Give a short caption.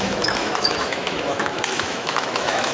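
Table tennis balls ticking off paddles and tabletops during rallies, a string of short, sharp, irregular clicks, with play at several tables in the hall overlapping.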